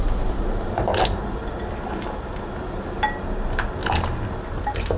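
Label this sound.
boiling water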